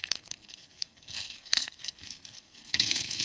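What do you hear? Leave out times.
Thin clear plastic bags crinkling and tearing as they are opened, in several busy bouts of rustling. Small plastic building-brick pieces click and rattle as they are tipped out and handled on a paper plate.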